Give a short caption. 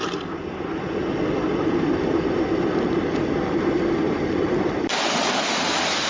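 A pressure-washer lance jets water into a bucket of car shampoo, making a low churning rush.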